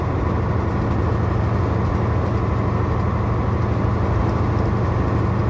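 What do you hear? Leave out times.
Steady drone of a heavy truck's engine and road noise heard from inside the cab at highway cruising speed.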